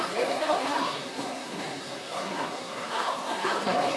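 People talking and chattering, with the echo of a large indoor hall.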